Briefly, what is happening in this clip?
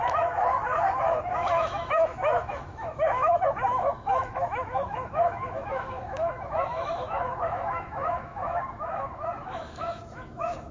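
A pack of nine dogs barking and yipping together in a dense, overlapping chorus as they run through the trees.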